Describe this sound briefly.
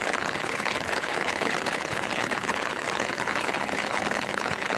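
Steady rain falling, an even pattering hiss that keeps the same level throughout.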